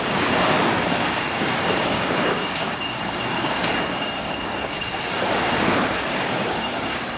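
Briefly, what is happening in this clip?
Sea waves washing up on a sandy beach.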